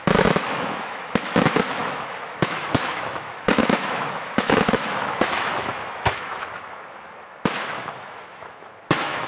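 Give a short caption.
Daytime aerial fireworks shells bursting in the sky.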